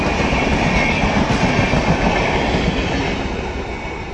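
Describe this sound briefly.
WAP7 electric locomotive and its red passenger coaches passing at speed, a loud steady rumble of wheels on rail with clickety-clack over the rail joints.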